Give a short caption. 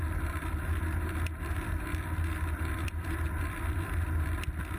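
Steady rumble of wind and road vibration picked up by a GoPro Hero 2 camera mounted on the seat post of a moving bicycle, loudest in the deep low end and unbroken throughout.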